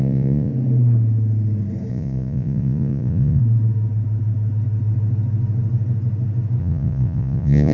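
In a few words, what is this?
car exhaust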